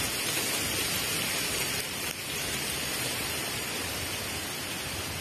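Steady rushing of strong wind through the fronds of young oil palm trees.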